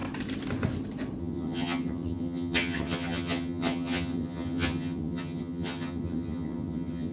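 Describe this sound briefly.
Hands fastening Velcro hook-and-loop straps around an RC airboat's hull and frame: scattered soft rustles and small clicks.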